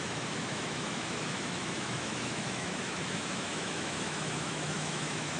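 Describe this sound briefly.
Hangar foam fire-suppression system discharging through floor grate nozzles: a steady rushing hiss of foam and water spraying out, with a faint low hum underneath.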